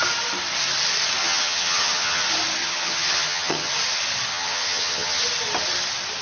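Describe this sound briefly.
Chopped onion, tomato and green chilli sizzling in a frying pan as a spatula stirs and scrapes them around, with a few light ticks of the spatula against the pan. This is the masala base for egg bhurji being sautéed.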